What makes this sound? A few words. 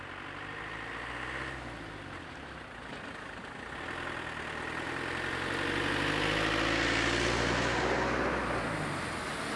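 train and van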